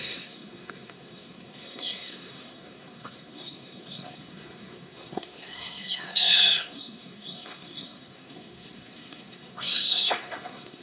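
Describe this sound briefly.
Young kittens mewing.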